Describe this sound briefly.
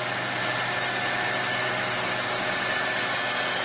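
Table saw started up, running steadily while a glued-up mahogany and maple strip panel is crosscut on a sled.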